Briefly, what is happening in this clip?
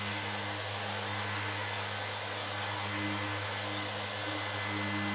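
Electric random orbital sander with dust extraction, running steadily while sanding primer on a car roof: a faint, steady low hum with a hiss, swelling and easing slightly as the pad is moved.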